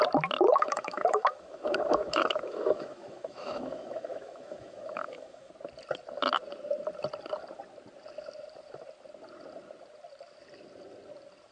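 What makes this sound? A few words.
water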